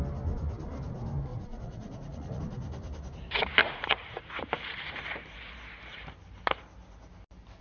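A low rumble, then a quick run of short scratching strokes about three and a half seconds in, with one more stroke about a second later.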